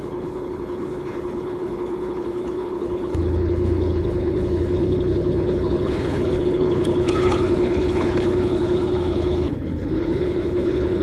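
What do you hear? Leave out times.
Heng Long 1/16 radio-control KV-1E tank running as it drives over grass.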